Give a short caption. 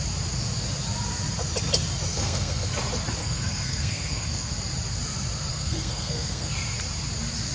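Steady, high-pitched insect chorus of crickets or cicadas droning without a break, over a low rumble, with a few faint clicks and short chirps.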